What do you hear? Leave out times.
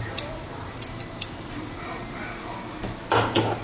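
Light metallic clicks and ticks from a small pointed tool picking at the parts inside an opened 4 GB Microdrive.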